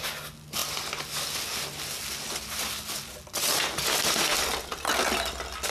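Foam packing peanuts rustling and scrunching as hands dig through them in a cardboard box and scoop them out. The noise comes in uneven bursts and is loudest from a little past three seconds in to about six and a half.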